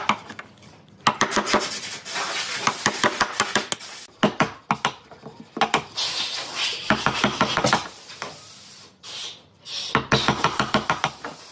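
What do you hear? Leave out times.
Bursts of rapid sharp tapping from wood being worked with hand tools.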